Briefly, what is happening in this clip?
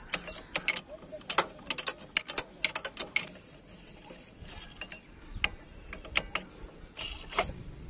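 Metal hand tools clicking and clattering against a Hero Honda Passion Pro's clutch assembly as parts are fitted and tightened.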